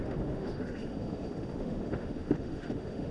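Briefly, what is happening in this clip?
Steady low rumble of wind and water around a small inflatable boat trolling slowly at sea.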